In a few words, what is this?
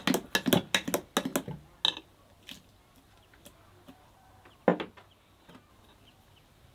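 pouring liquid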